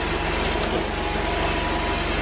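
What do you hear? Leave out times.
Rotovac 360i rotary carpet extraction tool running over carpet: a steady, loud drone of the extraction vacuum with the hiss of the spinning head sucking on the pile.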